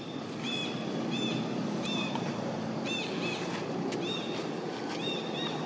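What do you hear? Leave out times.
Outdoor ambience: a steady background hiss and rumble.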